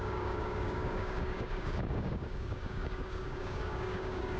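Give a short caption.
Motorboat engine running steadily at cruising speed, a constant drone with a few steady tones, mixed with the rush of water along the hull.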